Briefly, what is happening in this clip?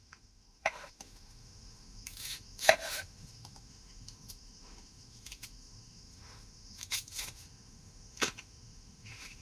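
A kitchen knife cutting an onion on a wooden board.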